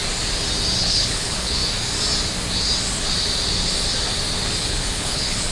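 Insects in a steady high-pitched chorus that swells and dips every second or so, over a faint low room hum.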